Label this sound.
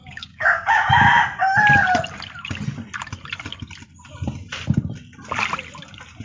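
rooster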